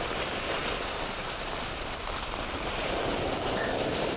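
Skibike skis scraping over packed snow at speed, a steady rolling hiss and rumble, with wind on the microphone.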